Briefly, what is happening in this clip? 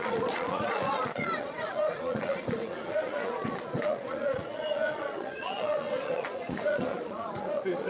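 Footballers shouting and calling to one another on the pitch, picked up by the pitchside microphone, with several short thuds.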